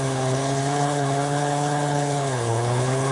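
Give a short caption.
Petrol two-stroke chainsaw running at high revs while cutting through a fallen black locust trunk. Its pitch dips briefly a few times as the chain bogs in the wood.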